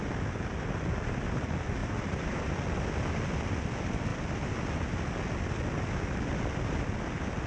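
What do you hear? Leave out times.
Steady wind rushing over the microphone of a camera mounted on a car's bonnet, with the rumble of tyres on a gravel road; no clear engine note stands out.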